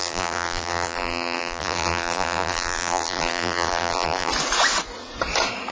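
Mouse packaging being worked open by hand: steady crinkling and rustling with several sharp crackles and snaps.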